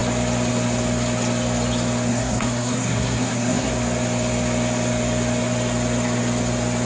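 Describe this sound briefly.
Steady electric hum of an aquarium filter pump.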